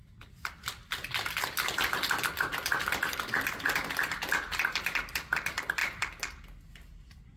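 Small audience applauding, starting about half a second in and dying away near the end.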